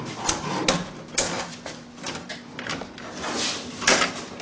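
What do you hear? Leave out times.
Hand wire cutters snipping through insulated wiring at the terminals of an electrical control panel: a string of short, sharp snips and clicks at irregular intervals.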